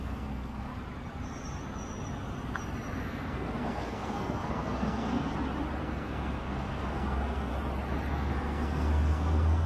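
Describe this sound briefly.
Orion VII diesel-electric hybrid transit bus pulling away from a stop.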